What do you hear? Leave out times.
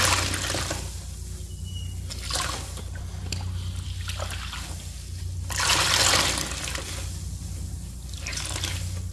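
Soapy sponge being rinsed with water: water trickling and dribbling from it, with about four louder gushes as the sponge is squeezed.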